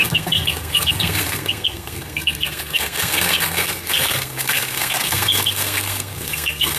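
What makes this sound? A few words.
chick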